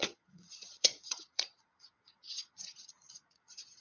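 Hands handling a small paper sticky note and small craft tools on a cutting mat: a string of crisp clicks and paper rustles, the sharpest about a second in.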